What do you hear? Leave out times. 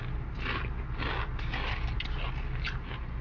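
Crunching and chewing of Mister Potato sweet potato crisps in a mouth, picked up close on a clip-on microphone: many short sharp crunches throughout, over a steady low hum.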